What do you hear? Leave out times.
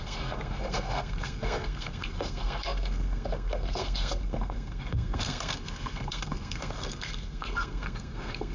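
Chewing and biting of soft bread pastry, with crackly clicks from the crumbly crust of a green-topped bun being torn apart by hand.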